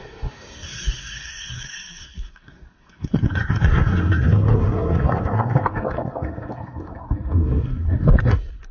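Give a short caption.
Scuba diver breathing through a regulator underwater.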